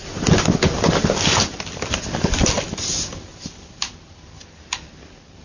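Close rustling and handling noise for about three seconds, then two short, faint clicks about a second apart.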